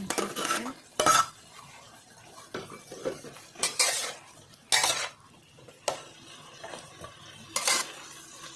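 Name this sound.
spatula and wok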